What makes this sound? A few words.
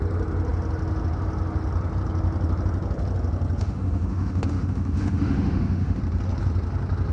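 mechanical drone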